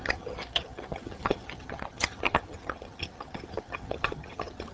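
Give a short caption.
Close-miked chewing of a cream-filled bread roll: a steady run of wet mouth clicks and smacks.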